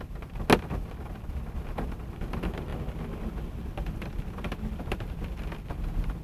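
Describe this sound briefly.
Rain falling on a car, heard from inside the cabin: a steady patter of drops with scattered sharper, louder drop hits.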